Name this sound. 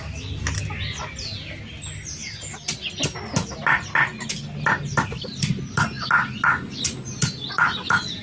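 pestle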